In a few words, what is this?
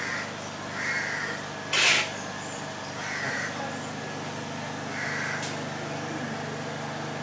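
crow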